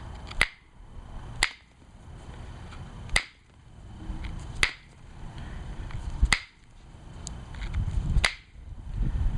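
Copper-tipped pressure flaker popping flakes off the edge of an Alibates flint preform: six sharp snaps, one every second or two.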